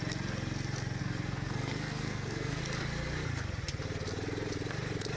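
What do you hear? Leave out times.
Motorcycle engine running as the bike is ridden along a dirt track, heard from the rider's seat.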